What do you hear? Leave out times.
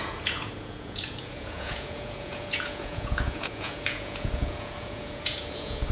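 Eating with chopsticks from a bowl: irregular clicks and clinks of utensils against the bowl, with mouth noises of eating in between. A faint steady hum runs underneath.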